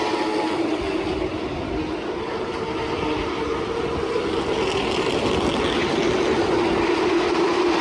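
Stock car engines running as a field of race cars circles the track, a steady drone that eases off a little and then grows louder toward the end as the cars come closer.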